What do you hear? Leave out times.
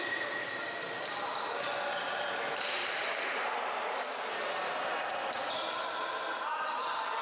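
Futsal game play in a large echoing sports hall: many short squeaks of players' shoes on the court floor, the ball being kicked and bouncing, and players calling out.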